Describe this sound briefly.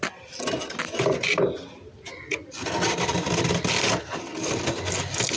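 Metal spoon scraping and chipping at thick, crunchy freezer frost, breaking off blocks.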